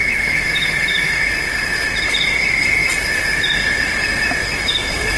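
Nature ambience of a steady high insect chorus, with short high chirps repeating about once a second. A few low whistled notes begin near the end.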